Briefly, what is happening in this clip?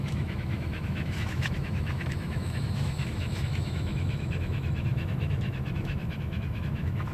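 A dog panting steadily, over the low rumble of the car driving along.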